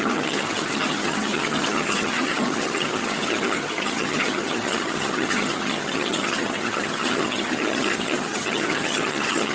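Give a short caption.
Steady rain falling, an even hiss of many drops with scattered sharper drop ticks.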